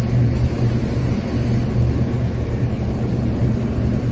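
Ship's engine running: a steady low drone.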